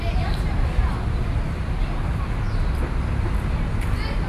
Traffic Sound, Sitting below the track, MRT train passes
Sony PCM D50+ Soundman OKM II
Beitou District, Taipei City, Taiwan, 18 July 2014, ~18:00